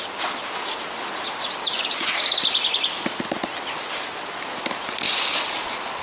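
Nylon webbing cam strap being pulled through its metal cam buckle and handled against a foam sleeping pad: faint rustling with scattered clicks. A short rapid rattling series comes about two seconds in, and a sharp click near the end.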